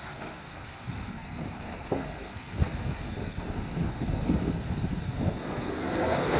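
GWR King class steam locomotive 6023 heard from its footplate: a steady hiss of steam over a low rumble, with a few short knocks. It grows louder toward the end as a heavier rush of steam comes in.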